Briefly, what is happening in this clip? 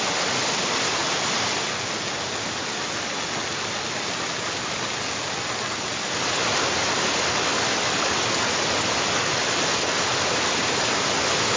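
Steady rain falling.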